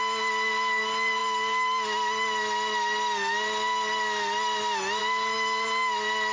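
Riding mower engine running at full throttle with the blades cutting grass, a steady pitched hum that dips briefly in pitch twice.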